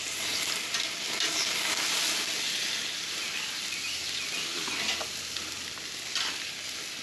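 Chicken pieces sizzling steadily on a grill grate over a hot open fire, with a few sharp clicks of metal tongs against the grate and meat as the pieces are turned, the loudest click about three-quarters of the way through.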